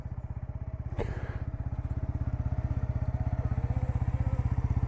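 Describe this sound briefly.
Yamaha YZF-R125's 125 cc single-cylinder four-stroke engine idling steadily through a full Akrapovic exhaust system.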